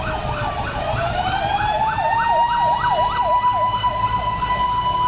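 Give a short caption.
Emergency vehicle sirens.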